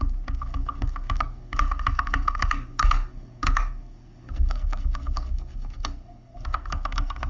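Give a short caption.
Skyloong AK84S 75% hot-swap mechanical keyboard with Chocolate Silver switches and stock GK1 PBT keycaps, keys pressed one at a time.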